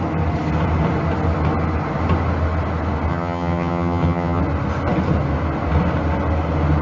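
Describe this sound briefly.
Steady on-board running drone of a first-generation KVB B100S light-rail car built in 1977, whose 750 V DC traction motors are switched by a cam controller: a low motor hum with running noise.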